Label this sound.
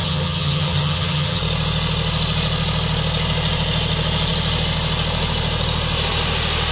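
tractor engine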